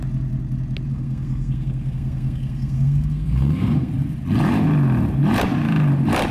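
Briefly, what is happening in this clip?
Jensen Interceptor's 7.2-litre V8 running, first faintly at idle.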